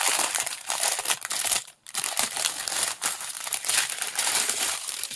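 Clear plastic wrapping and zip-lock bags of diamond-painting drills crinkling as they are handled, with a brief pause about two seconds in.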